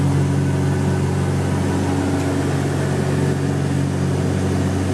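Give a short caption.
Cockpit drone of a Cessna 404 Titan's twin turbocharged flat-six piston engines and propellers at cruise power, steady and loud.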